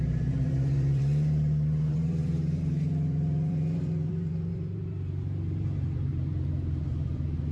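Tofaş car's four-cylinder engine pulling through a loud aftermarket exhaust, heard from inside the cabin: a deep drone that swells as the throttle opens, eases off about four and a half seconds in, then settles to a steadier cruise.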